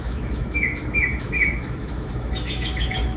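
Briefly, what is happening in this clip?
A small bird chirping faintly.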